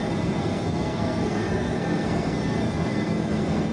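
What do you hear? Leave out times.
Airbus A330-200 jet engines heard from inside the passenger cabin during the climb after takeoff: a loud, steady drone.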